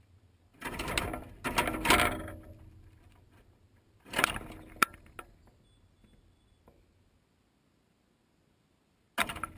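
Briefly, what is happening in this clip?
Blue jay pecking and tugging at whole peanuts in a coiled wire-mesh feeder: repeated bursts of clattering and rattling as the peanuts knock against the metal coils.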